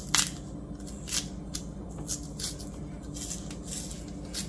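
Green plantain peel being pried and torn off by hand: scattered crisp snaps and rustles of the stiff skin over a steady low hum.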